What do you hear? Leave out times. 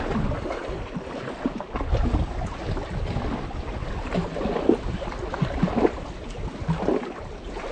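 Wind buffeting the microphone.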